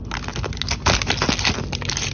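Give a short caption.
Thin plastic film wrapper being torn and peeled off a plastic surprise-toy ball.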